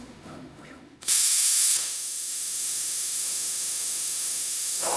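Hypertherm Powermax 45 plasma torch blowing compressed air: a sudden hiss starts about a second in, loudest for under a second, then carries on steadily. It does not cut, because the ground clamp is not on the workpiece.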